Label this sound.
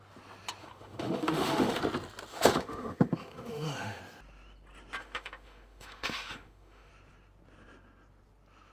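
metal posts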